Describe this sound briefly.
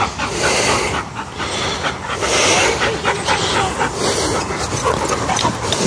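Dogs panting hard and fast, out of breath from running after a tennis ball.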